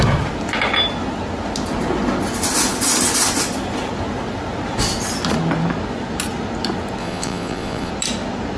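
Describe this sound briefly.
Dishes and a utensil handled on a countertop.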